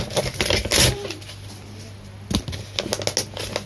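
Plastic wrapping of a trading-card multipack crinkling and being torn at by hand, which is hard to open. There is a sharp rip about a second in, then scattered crackles near the end.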